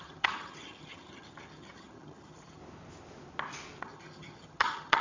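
Chalk writing on a blackboard: faint scratching broken by several sharp taps as strokes begin, the loudest taps near the end.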